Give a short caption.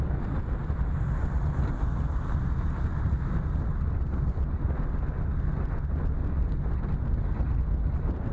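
Car driving at road speed heard from a microphone mounted outside on the bonnet: a loud, steady low rumble of wind buffeting the microphone mixed with engine and tyre noise.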